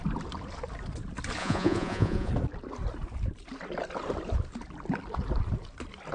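Kayak paddle strokes: the blades splash and wash through the lake water in uneven surges.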